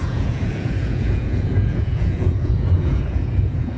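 Double-stack intermodal freight train's well cars rolling past, a steady low rumble of steel wheels on rail.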